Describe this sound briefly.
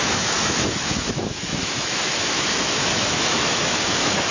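Storm wind gusting through roadside trees and buffeting the camera microphone.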